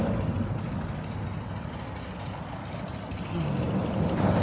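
Road traffic rumbling steadily on the bridge, engines humming low with tyre hiss; another vehicle passes louder about four seconds in.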